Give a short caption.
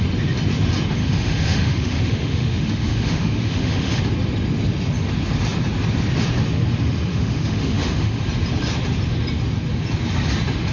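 Freight train of covered wagons rolling past close by: a steady rumble of steel wheels on rail with light clicks over the rail joints.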